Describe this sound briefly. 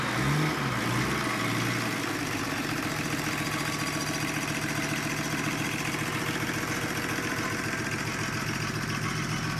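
Volvo D24T 2.4-litre inline-six turbodiesel, running on a test stand out of the car, idling steadily.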